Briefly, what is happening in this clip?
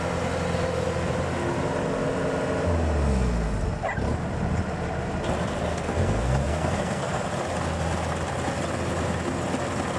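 Kubota rice combine harvester's diesel engine running under load in deep mud.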